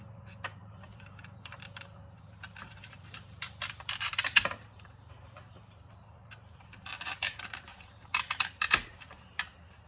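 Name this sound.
plastic packaging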